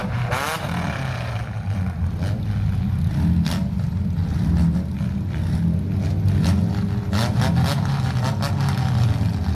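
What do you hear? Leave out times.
Demolition derby car engines running hard and revving up and down, with repeated sharp crunches and bangs as the cars ram into each other.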